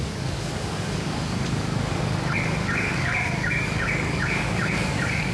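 Forest background noise with a steady low hum. From about two and a half seconds in, a bird calls a fast, regular series of short high notes, about three a second.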